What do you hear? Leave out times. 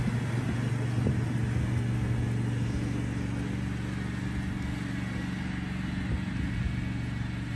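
Husqvarna ride-on lawn mower engine running steadily while mowing, growing slightly fainter as it drives away.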